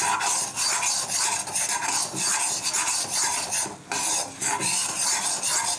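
Steel spatula scraping and stirring against a kadhai, roasting gram flour with spices in oil, in quick repeated strokes.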